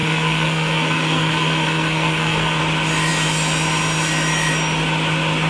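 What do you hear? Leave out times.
Circular table saw running steadily, its blade cutting linden (lime) wood. The motor keeps a steady hum while the sawing hiss brightens and dulls several times.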